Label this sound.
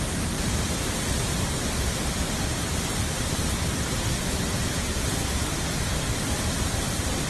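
floodwater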